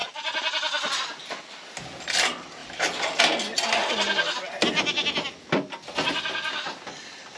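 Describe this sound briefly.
Kiko goats bleating several times in quavering cries, mixed with sharp clanks and rattles of a metal wire-panel gate and crate as a buckling is pushed onto the livestock scale and the gate is shut.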